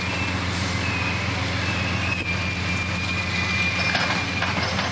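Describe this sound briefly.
Amtrak passenger cars rolling slowly, wheels squealing in several high wavering tones over a steady low rumble. Irregular clicks and clacks come from the wheels over the rail joints.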